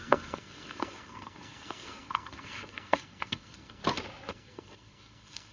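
Light, irregular knocks and clicks of a knife and hands preparing fresh coriander on a board, about a dozen taps spaced unevenly, fainter toward the end.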